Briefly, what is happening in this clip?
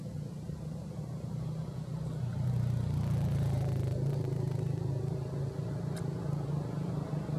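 Motor vehicles passing on a nearby road.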